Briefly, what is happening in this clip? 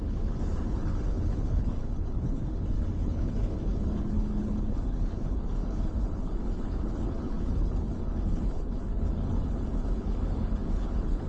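Car driving at a steady speed on a paved road, heard from inside the cabin: a continuous low rumble of engine and tyre noise.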